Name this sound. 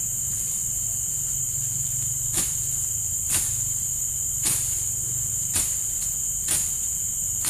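machete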